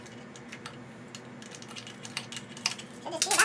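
Light metallic clicks and taps from hands working on a split air-cooled VW engine case and its small parts. A short wavering pitched sound, the loudest thing here, comes about three and a half seconds in.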